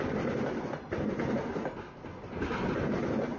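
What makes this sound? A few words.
passenger train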